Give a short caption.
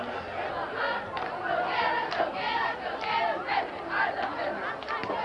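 Football crowd yelling and cheering during a play: many voices overlapping, with long held shouts.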